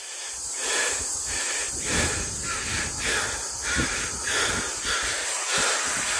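A person breathing hard and raspily in a steady rhythm, about one breath every two-thirds of a second, winded from pushing a bicycle up a steep climb. Insects keep up a steady high hiss in the background.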